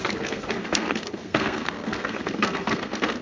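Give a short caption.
Mountain bike ridden downhill on a dirt and rocky trail: a steady rush of knobbly tyres rolling over the dirt, with frequent sharp knocks and rattles as the bike hits rocks and bumps.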